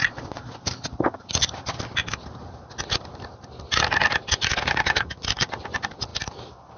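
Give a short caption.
Speed wrench and socket running nuts down on the case studs of an air-cooled VW engine: a string of sharp metallic clicks and scrapes.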